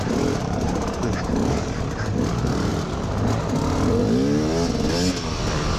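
KTM 250 EXC two-stroke dirt bike engine revving up and down under short bursts of throttle, with several clear rising and falling sweeps in pitch about four and a half seconds in.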